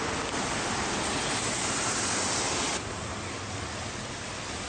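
Steady rain, a dense even hiss that turns duller about three seconds in.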